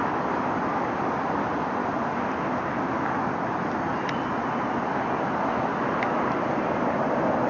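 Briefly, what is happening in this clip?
Manifest freight train's boxcars and covered hoppers rolling past: a steady rumble of steel wheels on rail.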